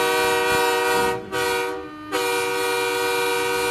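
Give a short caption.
Diesel semi-truck engines running.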